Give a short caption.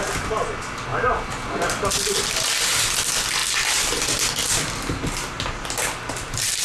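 Foil packs of O-Pee-Chee Platinum hockey cards being torn open and crinkled by hand, with the cards rustling as they are slid out: fairly quiet, irregular crackles and rustles.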